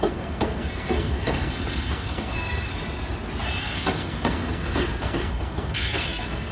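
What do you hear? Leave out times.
Freight train cars rolling past at close range: a steady low rumble of steel wheels on rail with clicking over the rail joints.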